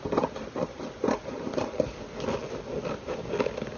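Scissors or a blade scraping and cutting into a small cardboard box, an irregular run of short scratchy snips and crunches.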